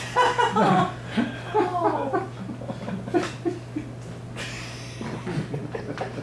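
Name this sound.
audience laughter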